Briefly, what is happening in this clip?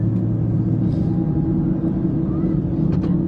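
Airliner cabin noise: the steady drone and low hum of the jet engines heard from inside the cabin while the plane taxis at night.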